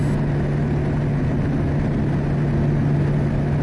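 Quest Kodiak's Pratt & Whitney PT6A turboprop engine and propeller running steadily at takeoff power during the climb just after liftoff: an even drone with a constant low hum.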